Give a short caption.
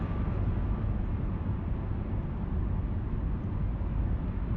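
Steady low rumbling noise of wind buffeting an outdoor microphone.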